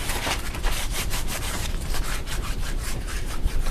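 Hands rubbing and squeezing wet, crumpled packing paper, working glycerin into it: a rapid, irregular papery rustling and rubbing.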